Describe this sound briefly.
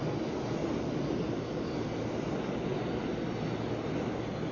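New York City subway train in an underground station: a steady rumble and hiss.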